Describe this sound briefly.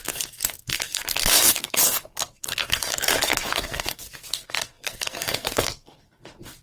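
A 2019 Topps Heritage High Number baseball card pack being torn open.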